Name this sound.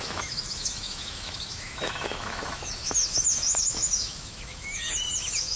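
bird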